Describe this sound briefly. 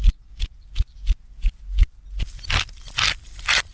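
Hand-twisted wooden spice mill grinding over a bowl of raw ground beef, played in reverse.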